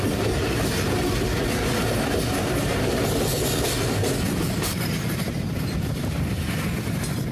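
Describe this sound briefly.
A Pakistan Railways passenger train running at speed, heard from an open coach door: a steady loud rolling rumble with wheel clatter on the rails.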